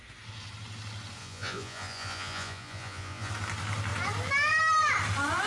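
Motorcycle engine running at low revs as the bike rides in, growing steadily louder. About four and a half seconds in, a loud drawn-out call from a voice, followed by more voice.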